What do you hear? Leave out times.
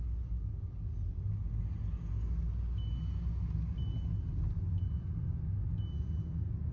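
Steady low rumble of a car's engine and tyres heard inside the cabin while driving slowly.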